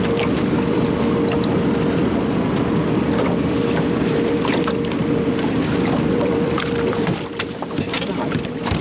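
A small fishing boat's motor runs steadily with a constant whine, then cuts off abruptly about seven seconds in. A few sharp clicks and knocks follow.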